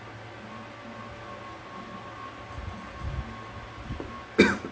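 A man coughs twice, a short sharp cough about three-quarters of the way in followed by a smaller one, over quiet room tone.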